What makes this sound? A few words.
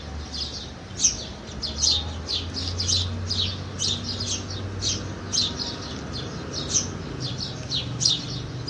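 bird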